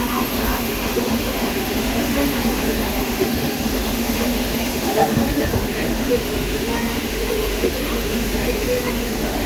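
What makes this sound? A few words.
steam locomotive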